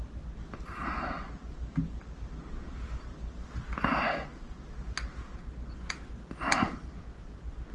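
A person breathing out three times, short breaths about three seconds apart, with a few sharp little clicks in the second half, the loudest near the end.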